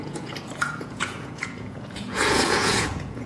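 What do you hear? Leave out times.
Eating sounds: a soft, wet braised pork hock being handled and chewed, in scattered bursts with a few light clicks between them.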